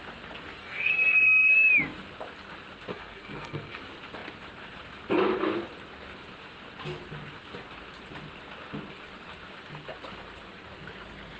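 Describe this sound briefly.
A handful of clear, high whistled notes over a steady hiss.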